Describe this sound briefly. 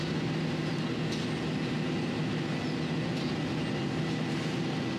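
A steady low mechanical drone of running machinery.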